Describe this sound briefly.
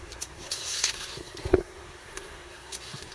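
Via ferrata gear clinking: metal carabiners and lanyard tapping and sliding along the steel safety cable in scattered sharp clicks, with scraping and crunching of boots on loose limestone rock.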